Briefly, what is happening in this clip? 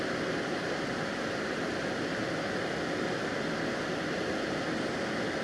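Exhaust fan running steadily during soldering work: an even hiss of moving air with a faint steady hum.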